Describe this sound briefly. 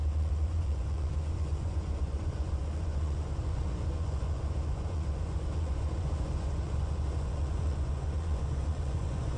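Avro Shackleton's Rolls-Royce Griffon V12 engines running on a ground run-up, a loud steady deep drone from the piston engines and contra-rotating propellers.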